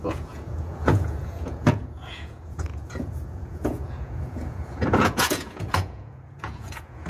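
Vacuum brake booster of a Nissan pickup being wiggled and pulled free from the firewall: irregular metal knocks and clunks, with a louder cluster of rattles about five seconds in, over a steady low hum.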